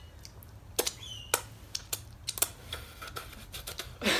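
Close-up eating noises: irregular sharp clicks of lip smacks, finger licking and chewing. A short rush of noise comes near the end.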